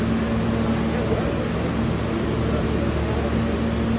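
R160A subway car running between stations in the tunnel, heard from inside the car: a steady rumble of wheels and track with a constant low hum.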